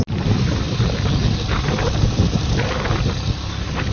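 Wind buffeting and rushing over the phone's microphone while riding a moving motorcycle, over a low road and engine rumble. The sound cuts out for an instant about a quarter second in.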